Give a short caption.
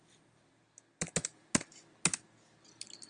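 Computer keyboard keys clicking as a command line is typed and edited: about half a dozen separate keystrokes at an uneven pace.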